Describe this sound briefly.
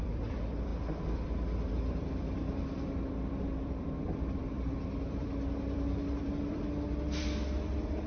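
Volvo B7TL double-decker bus under way, heard from the upper deck.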